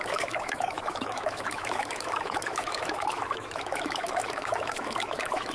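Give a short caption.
Shallow river water trickling over rocks beneath an edge of ice and snow: a steady babble made of many small splashes.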